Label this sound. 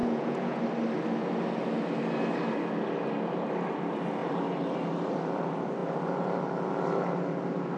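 motorboat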